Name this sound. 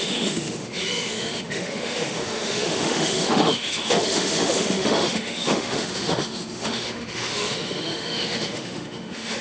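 RC truck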